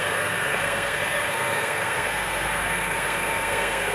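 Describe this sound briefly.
Handheld hair dryer running steadily: an even rush of blown air with a faint steady motor whine.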